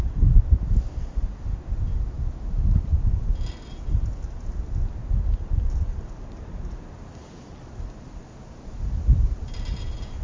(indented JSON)
{
  "title": "Berlin: Vermessungspunkt Friedel- / Pflügerstraße - Klangvermessung Kreuzkölln ::: 08.04.2011 ::: 04:16",
  "date": "2011-04-08 04:16:00",
  "latitude": "52.49",
  "longitude": "13.43",
  "altitude": "40",
  "timezone": "Europe/Berlin"
}